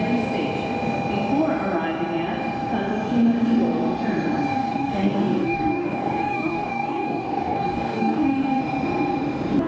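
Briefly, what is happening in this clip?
A Shinkansen train running slowly into a station platform, with a rumbling run-in and a steady high-pitched whine.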